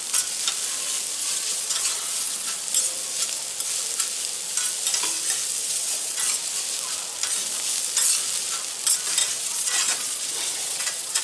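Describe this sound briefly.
Garlic fried rice with egg sizzling on a hot teppanyaki griddle while steel spatulas chop and turn it, with frequent sharp taps of metal on the plate.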